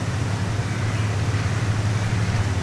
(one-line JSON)
{"title": "Haines Wharf Park, Edmonds, WA - Train #4: Haines Wharf", "date": "2019-07-23 08:23:00", "description": "Halfway between the Edmonds train depot and Picnic Point, we stop at tiny Haines Wharf Park, which is the only public access to the railroad tracks in the high-priced real estate along the waterfront -- albeit fenced-off, long-abandoned, and posted \"No Trespassing.\" We wait until a northbound freight rumbles past with nary a wave. The whole time I was waiting an unmarked security guard waited in his idling car behind me.", "latitude": "47.85", "longitude": "-122.34", "altitude": "9", "timezone": "America/Los_Angeles"}